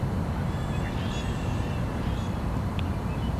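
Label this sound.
ambient outdoors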